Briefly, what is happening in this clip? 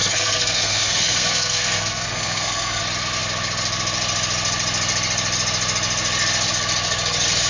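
Ingersoll garden tractor's engine running steadily under load, driving a front-mounted snowblower, with a continuous hiss of thrown snow over the engine hum.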